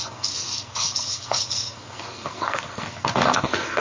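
Two small hobby servos whirring in a string of short bursts as their gears turn back and forth under a servo tester's knob. A few light handling knocks near the end.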